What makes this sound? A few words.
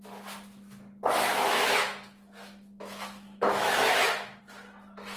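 plastering trowel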